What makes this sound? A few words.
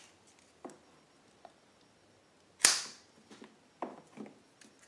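hand tools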